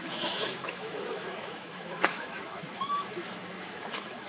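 Steady high-pitched insect drone, with a single sharp click a little after two seconds in and a short faint chirp about three seconds in.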